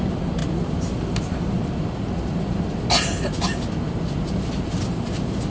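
Steady low hum inside the cabin of an N700A Shinkansen standing at a platform. About three seconds in comes a short, sharp noise, followed by a weaker one half a second later.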